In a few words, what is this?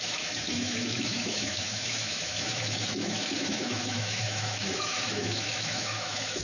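water tap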